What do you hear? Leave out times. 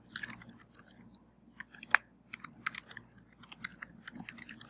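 Typing on a computer keyboard.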